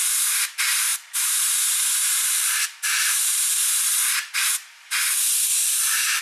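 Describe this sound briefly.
Airbrush spraying paint.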